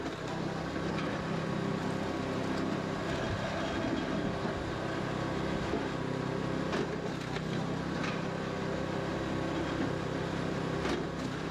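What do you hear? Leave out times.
Supersplit flywheel log splitter's small gasoline engine running steadily while large log rounds are split. Wood cracks and splinters sharply several times as the ram drives through.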